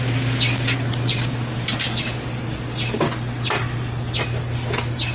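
Two sharp clicks about half a second apart, the second louder, over a steady low hum and a few faint ticks.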